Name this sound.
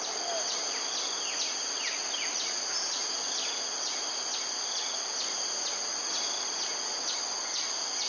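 insects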